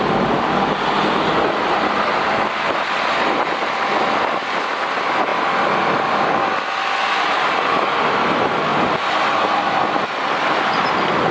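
Riding a Yamaha Xabre 150 motorcycle through slow road traffic: steady wind and road noise on the bike-mounted camera's microphone, mixed with the engines of the motorcycle and the surrounding traffic.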